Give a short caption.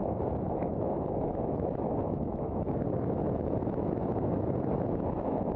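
Wind buffeting a helmet-mounted camera's microphone while a horse canters and gallops, with the horse's hoofbeats underneath. The rush is steady and heavy.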